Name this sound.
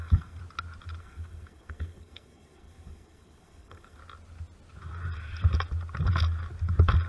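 camera handling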